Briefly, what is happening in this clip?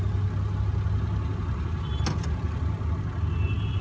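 Car cabin noise in slow, heavy traffic: a low engine and road rumble that swells and eases several times as the car moves off and slows. Short high-pitched beeps from other vehicles' horns come now and then.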